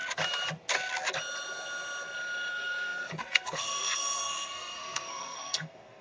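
Canon Selphy CP760 dye-sublimation photo printer running: a few clicks, then a steady motor whine in two stretches with a short burst of clicks between them, and the whine stops suddenly near the end.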